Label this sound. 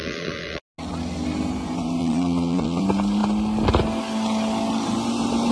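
motorcycle engine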